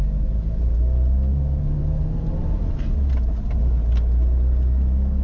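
Car driving along a wet street, heard from inside the cabin: a steady low engine and road rumble whose pitch drifts slightly, with a few faint ticks.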